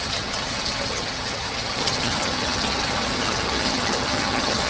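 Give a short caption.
Steady rain falling: an even hiss with scattered faint drop ticks.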